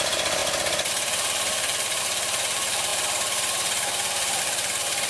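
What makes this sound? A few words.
sawmill engine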